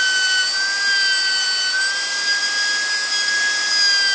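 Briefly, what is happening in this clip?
Electric plunge router running under load as its bit cuts into wooden boards.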